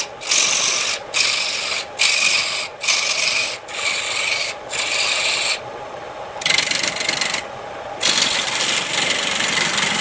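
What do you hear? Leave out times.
Turning tool cutting into a spinning redwood blank on a wood lathe: a harsh scraping hiss of wood being cut, over the steady hum of the running lathe.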